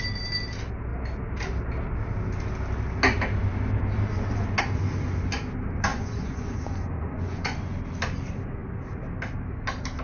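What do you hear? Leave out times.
Irregular metallic clinks and ticks of a steel spanner turning and knocking against the bolts on a portable generator's frame.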